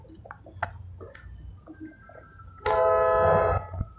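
A horn sounds once, a loud steady blast about a second long, starting and stopping abruptly about three seconds in. Before it come faint small clicks of eating by hand.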